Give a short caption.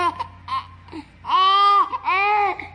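An 11-month-old baby babbling: a string of about six drawn-out, high-pitched vocal sounds that rise and fall.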